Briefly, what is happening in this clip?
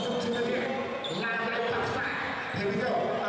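Basketball game in a large gym: a ball dribbled and bouncing on the hardwood floor, with indistinct voices of players and onlookers calling out and talking throughout.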